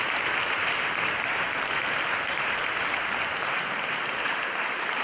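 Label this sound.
audience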